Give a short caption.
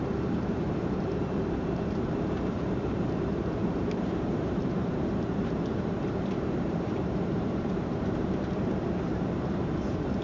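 Airbus A330-300 cabin noise during the climb after takeoff: a steady, unbroken engine drone and rushing air heard from inside the cabin over the wing, with a faint high whine above it.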